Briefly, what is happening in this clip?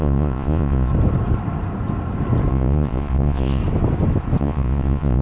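Wind buffeting a bike-mounted action camera's microphone while cycling, a loud low rumble.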